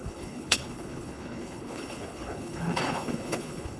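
A single sharp click about three-quarters of a second in, followed by faint handling and rustling sounds near the end, like small objects being moved at a table.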